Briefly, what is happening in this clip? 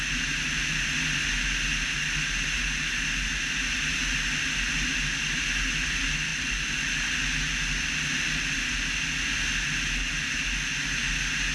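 Steady, loud rush of airflow over a tail-mounted camera and the airframe of an Evektor EV-97 Eurostar microlight gliding at about 50 mph with its engine stopped, a low rumble underneath and a high hiss on top.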